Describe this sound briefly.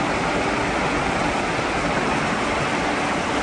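Waterfall: a steady, even rush of falling water.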